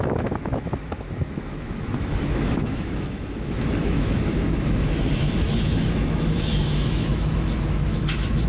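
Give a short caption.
Engine of a 1998 Tofaş 1.6 SLX, a 70-horsepower four-cylinder, running as the car drives, heard from inside the cabin with road noise.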